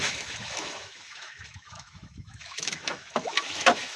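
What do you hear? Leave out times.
Water lapping around a small wooden outrigger fishing boat, with scattered light clicks and rustles from fishing line and tackle being handled.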